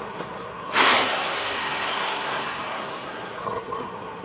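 Keihan 2600-series electric train's air brakes releasing: a sudden loud hiss of compressed air about a second in, fading away over the next two seconds.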